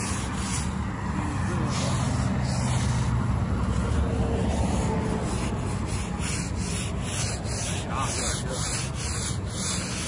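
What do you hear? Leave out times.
Repeated rubbing, scraping strokes, a cleaning or scrubbing action, over a steady low rumble.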